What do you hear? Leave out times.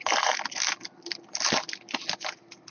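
A foil trading-card pack being torn open and its cards handled.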